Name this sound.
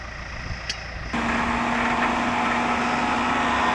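concrete mixer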